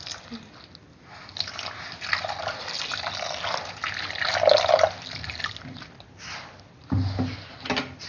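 Semolina being kneaded with warm water by a gloved hand in a bowl: gritty, wet squishing and rustling, loudest around the middle. Two dull thumps follow near the end.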